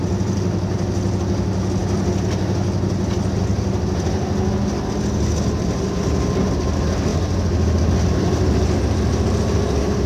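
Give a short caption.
V/Line N class diesel-electric locomotive under way, heard from inside its cab: a steady engine drone over wheel-on-rail rumble.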